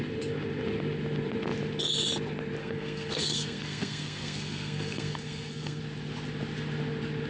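LG front-loading washing machine running with its drum turning, giving a steady two-tone motor hum. Scattered clicks and knocks sound through it, with two short hisses about one and a half and three seconds in.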